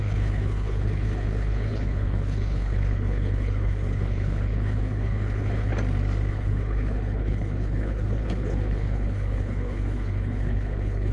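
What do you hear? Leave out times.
New Holland mini excavator's diesel engine running steadily as the machine digs.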